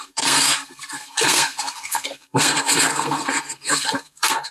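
Rummaging through a trash can for a discarded fragrance-oil bottle: irregular bursts of rustling and scraping as the bag and its contents are pushed about.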